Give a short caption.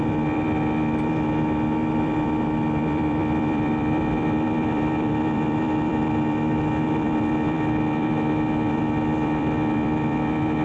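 Airbus A321's CFM turbofan engines at climb power just after takeoff, heard inside the cabin over the wing: a steady loud rush with several constant whining tones, unchanging in level.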